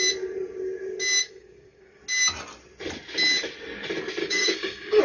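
Heat press timer beeping: six short high beeps, about one a second, signalling that the pressing time is up.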